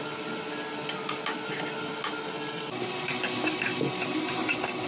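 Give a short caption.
A spoon stirring and scraping in a kadai on a gas stove.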